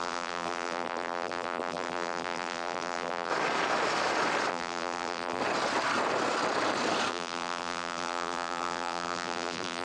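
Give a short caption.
Quad bike (ATV) engine running hard off-road, its pitch rising and falling with the throttle, over a steady rush of noise.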